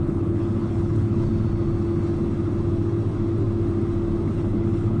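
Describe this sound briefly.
Boeing 747-400 taxiing, heard inside the cabin: its General Electric CF6 engines running at low taxi power give a steady hum with a steady drone tone over it.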